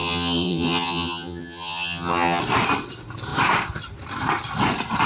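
Large field rats caught in wire cage traps, making a run of short, irregular animal calls and scuffles.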